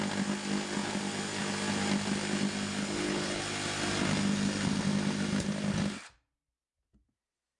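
DEWALT DCS382 cordless reciprocating saw running steadily at speed while cutting through a thin strip of wood lattice. It stops suddenly about six seconds in.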